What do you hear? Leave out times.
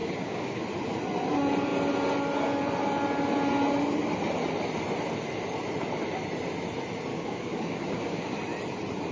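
WAP-1 electric locomotive and its passenger express passing at speed.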